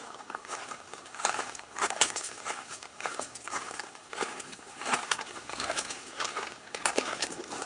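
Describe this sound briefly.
Footsteps and rustling of people walking over rough ground in the dark: a steady run of irregular crunches and clicks, with handling noise mixed in.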